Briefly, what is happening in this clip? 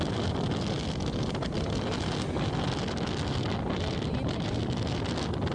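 Steady wind rushing over the microphone from a moving vehicle, mixed with tyre and road noise on wet pavement, with frequent small crackles of buffeting.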